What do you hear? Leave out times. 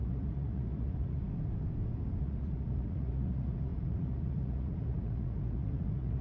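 Steady low rumble of cabin noise inside an Airbus A350-1000 in flight: its Rolls-Royce Trent XWB-97 engines and the airflow past the fuselage, heard through the cabin wall, with a faint steady hum above the rumble.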